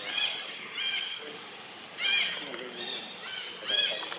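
Long-tailed macaque calls: about five short, high-pitched arched cries in a row, each bending up and down, the loudest a little past two seconds in.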